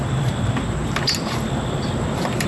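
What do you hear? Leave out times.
Irregular clicks and light scrapes of a hand tool on metal as the ignition coil hold-down bolts are tightened in a car engine bay, over a steady high insect drone.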